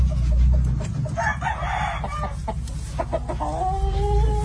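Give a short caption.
Game fowl roosters crowing several times, with chickens clucking in between, over a steady low rumble.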